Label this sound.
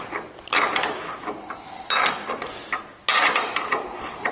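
ratchet wrench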